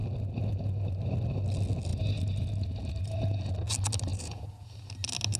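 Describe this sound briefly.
Steady rumble and rattle of a moving bicycle heard from a camera riding on it: tyres rolling along a dirt and paved path, with wind on the microphone.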